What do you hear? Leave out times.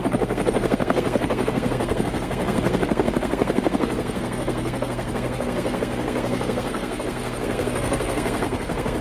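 Aircraft rotors whirring steadily, with a fast rhythmic chop and a thin high whine above.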